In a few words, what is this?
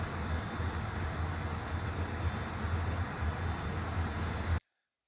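ambient noise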